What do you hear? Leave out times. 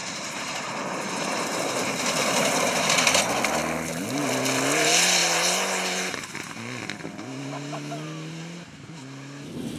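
Mitsubishi Lancer Evolution rally cars' turbocharged four-cylinder engines at full throttle on a gravel stage, pitch climbing and dropping through gear changes.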